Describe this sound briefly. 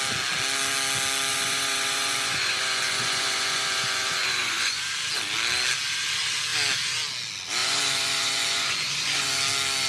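Corded rotary hammer drill boring into a brick pillar, running in long runs, its motor pitch rising as it spins up at each start.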